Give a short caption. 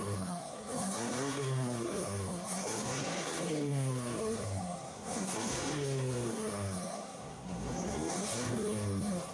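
Car engine revved over and over through a custom-built aftermarket exhaust: short throttle blips.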